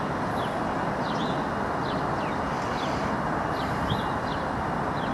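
Small birds chirping in short high calls, about two a second, over a steady low rumble.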